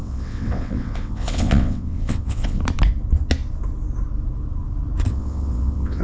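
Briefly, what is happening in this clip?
Handling noise.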